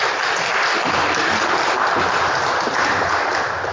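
Congregation applauding, many hands clapping, easing slightly near the end.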